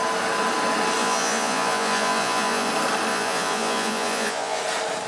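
WAG-9 electric locomotive passing close by with a steady electric whine and hum of several held tones. About four and a half seconds in, the loaded BOXN coal wagons start rolling past, adding wheel clicks on the rail.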